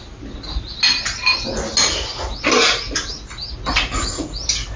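Eating sounds of two people: chewing, with a spoon and chopsticks clinking and scraping against bowls in short, irregular bursts.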